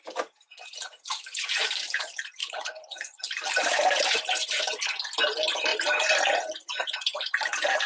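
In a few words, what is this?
sink water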